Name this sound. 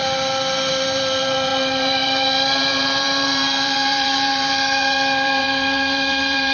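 electric motor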